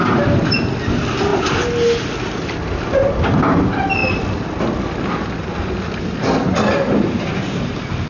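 Diesel engine of a container tractor-trailer running as the truck passes close and drives away, fading slowly, with short high squeaks mixed in.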